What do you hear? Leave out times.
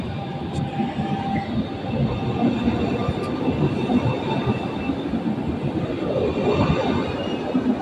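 Electric passenger train pulling out of the station and passing close by.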